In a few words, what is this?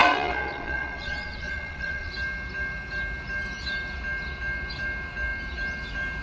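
train horn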